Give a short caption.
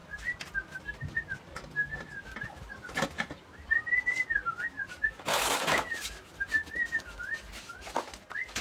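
A person whistling a wandering tune.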